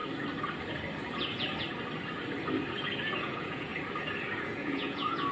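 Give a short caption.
Rain falling steadily, a constant hiss of water.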